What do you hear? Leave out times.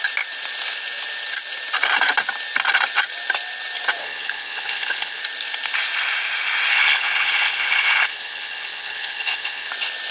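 Clanks, knocks and scrapes of a steel car subframe being gripped, shifted and turned over on a steel workbench.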